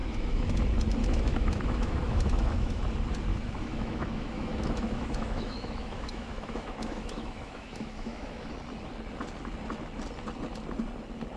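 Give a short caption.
Riding noise of an electric mountain bike on a rough trail, picked up by a chest-mounted GoPro: a steady rumble of wind and tyres with frequent clicks and rattles.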